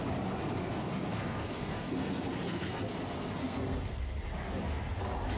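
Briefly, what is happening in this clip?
Big Thunder Mountain Railroad mine-train coaster cars rattling and clattering along the track, heard from aboard a moving car.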